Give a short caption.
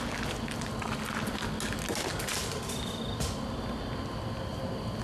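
Sparse crackles and snaps of dry leaf litter and twigs in the woods.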